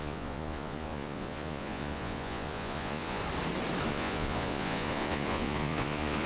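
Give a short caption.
Surf washing in over the shallows of a sandy beach, with wind buffeting the microphone.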